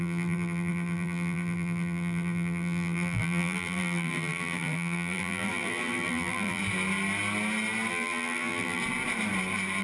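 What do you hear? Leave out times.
In-cabin sound of a Honda Civic Si race car's four-cylinder engine.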